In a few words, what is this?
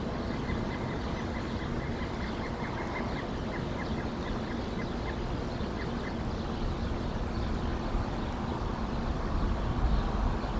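bird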